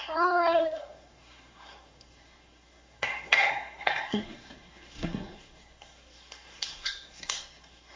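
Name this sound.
toddler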